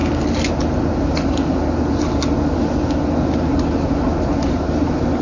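A steady low mechanical hum throughout, with scattered faint ticks and crinkles as a plastic sauce sachet is squeezed out over instant noodles.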